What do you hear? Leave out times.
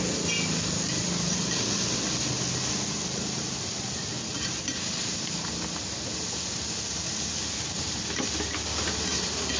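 Chopped onions and tomatoes sizzling on a large flat iron tawa while a metal spatula stirs and scrapes them across the hot plate.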